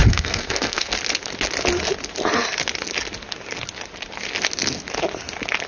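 Plastic packaging crinkling as it is handled, with a louder rustle and bump in the first half-second, then light intermittent crackling.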